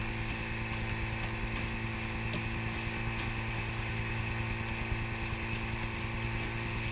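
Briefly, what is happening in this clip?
Tomos 10 two-stroke outboard motor running steadily at cruising speed, with water rushing along the hull of the small boat it drives.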